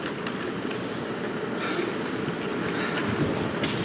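A theatre audience applauding, a steady even wash of clapping that holds at one level throughout.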